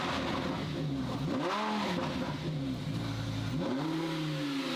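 A car engine being revved: the pitch falls back from one rev, then climbs and drops twice more before cutting off suddenly at the end.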